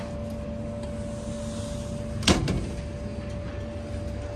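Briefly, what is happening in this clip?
Cup-noodle vending machine giving off a steady electric hum while its hot-water compartment door is open.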